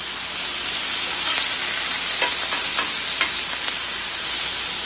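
Marinated portobello mushroom caps sizzling on a hot cast iron grill pan: a steady frying hiss with a few small crackles in the middle.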